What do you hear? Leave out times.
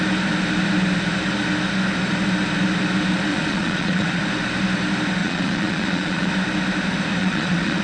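Van's RV-10 piston engine and propeller droning steadily in cruise, with heavy wind noise rushing over a wing-mounted camera.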